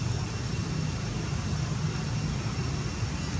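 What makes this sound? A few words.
monkey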